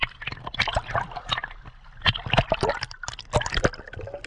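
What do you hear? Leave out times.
Sea water splashing and gurgling in irregular strokes.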